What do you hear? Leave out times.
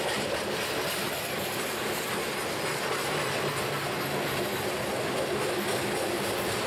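Freight cars of a mixed freight train rolling past close by: a steady, loud rumble and rattle of steel wheels on rail, with wheels clicking over the rail joints.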